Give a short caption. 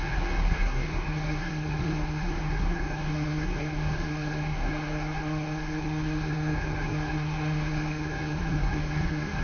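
A single outboard motor drives a trimaran along at speed, its drone holding a steady pitch.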